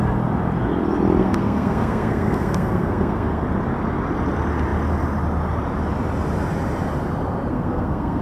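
Distant jet engines of a Delta airliner rolling out on the runway after landing: a steady low rumble with a hum that fades away in the first couple of seconds.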